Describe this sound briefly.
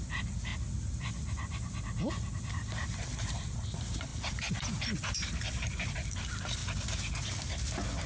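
Six-week-old German Shepherd puppies panting and scuffling while they play.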